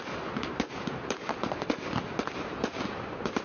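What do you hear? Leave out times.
Fireworks going off.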